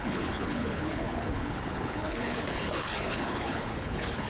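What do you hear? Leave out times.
Outdoor lull before a band piece: a low murmur of voices with birds calling, and a few light clicks and knocks as players shift chairs and stands into place.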